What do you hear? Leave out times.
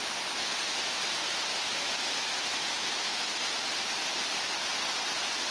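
Shirahige Falls: many streams of water pouring down a cliff face and churning into the river below, a steady, unbroken rush of falling water.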